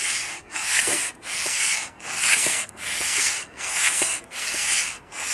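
Sandpaper on a flat board being pushed back and forth over the deck of a cast iron engine block, the 1984 Mustang SVO's 2.3-litre four-cylinder: a steady rasping stroke roughly three times every two seconds, with a brief break at each turn. It is resurfacing the block's head-gasket face by hand, cutting down the high spots.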